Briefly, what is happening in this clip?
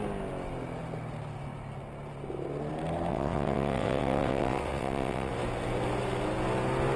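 Motorcycle engine running hard around a track, its pitch climbing under acceleration and falling away when braking for corners, several times over.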